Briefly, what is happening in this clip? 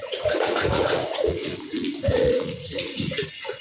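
Tap water running into and over a glass mug being rinsed by hand at a kitchen sink, splashing and sloshing unevenly as the mug is turned and tipped under the stream.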